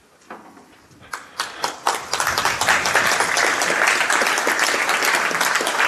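Audience applauding: a few scattered claps at first, swelling into steady applause by about two seconds in, then thinning out near the end.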